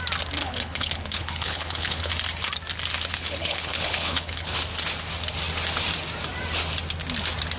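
Thin plastic bags and food wrappers crinkling and rustling as they are handled, a rapid irregular crackle over a steady low hum.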